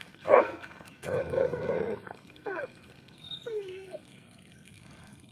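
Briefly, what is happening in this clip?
Leashed dog barking repeatedly in short, sharp clusters, with a few longer, drawn-out calls in between, at cows in front of it.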